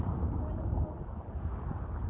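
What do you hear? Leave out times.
A car driving past on cobblestones.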